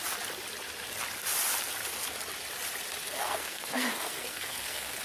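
Shallow creek water trickling over a rocky bed and small cascades, with a louder splash about one and a half seconds in as the dog steps through the water.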